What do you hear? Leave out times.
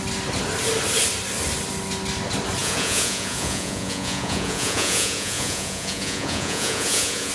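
Popcorn packaging machine, a multihead weigher feeding a vertical form-fill-seal bagger, running at about 30 bags a minute.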